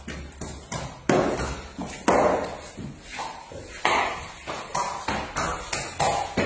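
Horse's hooves clopping on a hard tiled floor at a walk, about two to three steps a second, each step a sharp knock that rings briefly.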